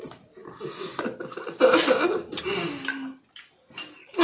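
Several people laughing together in giggles and breathy bursts, the loudest about two seconds in, ending in a falling laugh.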